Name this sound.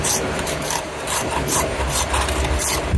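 Allen key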